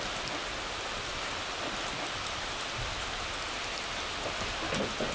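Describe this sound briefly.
Steady rain falling, an even hiss of drops.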